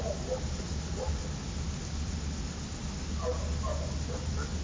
Soundscapes > Nature
summer night in willow plantation
Summer night in a willow plantation next to a wetland. Fogs, dogs, crickets, animals noises and road faraway.